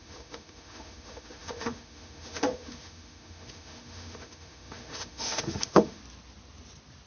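Small handling noises as a rubber fuel-vapour hose is moved clear of a fuel pump module: soft rubbing and a few light clicks and knocks, the sharpest click about six seconds in.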